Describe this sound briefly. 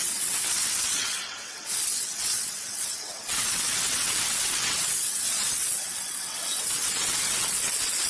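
Waterjet cutting machine's high-pressure jet cutting through a metal plate.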